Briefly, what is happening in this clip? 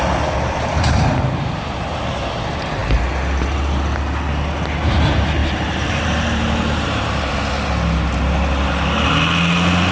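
City street traffic passing, a steady rumble of cars and trucks.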